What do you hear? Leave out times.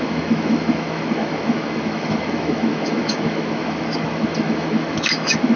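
Glass separatory funnel being handled and shaken during a salt-water wash: a few sharp glass clicks and knocks over a steady background hum.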